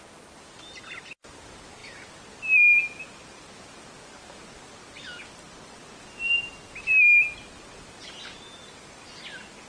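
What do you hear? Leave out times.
White-bellied nothura (codorna-do-nordeste) calling.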